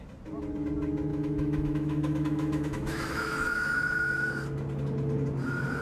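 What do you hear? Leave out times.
Miniature steam locomotive whistle.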